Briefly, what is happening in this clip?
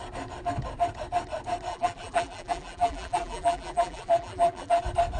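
Flat hand file stroking across the steel muzzle ends of side-by-side shotgun barrels held in a vise, flattening the muzzle face. The strokes are rapid and even.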